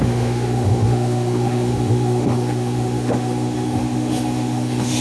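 Steady low mechanical hum made of several held tones, with a few faint light clicks.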